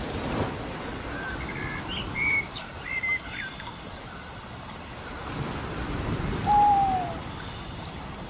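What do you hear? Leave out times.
Songbirds chirping and whistling over a steady rushing background noise that swells and fades, a recorded nature ambience.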